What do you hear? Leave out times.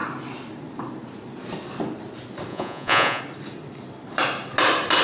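Kitchen knife cutting carrots on a wooden cutting board. A few scattered knocks of the blade on the board.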